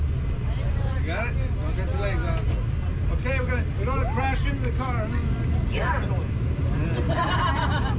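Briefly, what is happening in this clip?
San Francisco cable car running along its tracks, a steady low rumble from the wheels and the cable in its slot, with passengers talking.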